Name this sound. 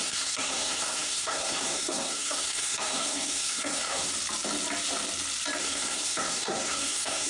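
frying meat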